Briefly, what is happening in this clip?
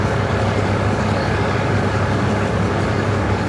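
Steady engine drone of a vehicle running close by, holding level throughout.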